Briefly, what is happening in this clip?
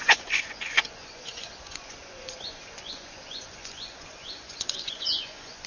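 Wild birds chirping.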